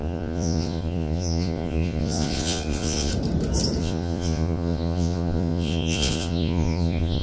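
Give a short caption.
Small birds chirping in short, scattered calls, faint over a steady low background hiss.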